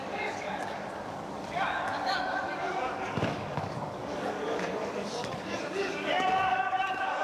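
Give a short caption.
Shouts and long drawn-out calls from people at a futsal game, some rising in pitch, with the thuds of the ball being kicked and bouncing on the hard court.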